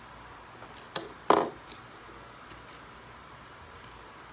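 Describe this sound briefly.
Plastic Lego pieces clicking and knocking against a tabletop as a partly built model is handled and set down: a small click.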